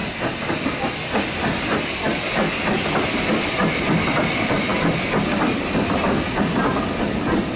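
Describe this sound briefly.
Steam train growing steadily louder as it draws near, with hissing steam and a fast run of clattering beats.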